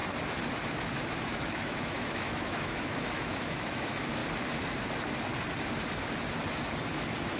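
Steady rush of river water pouring over a small concrete weir.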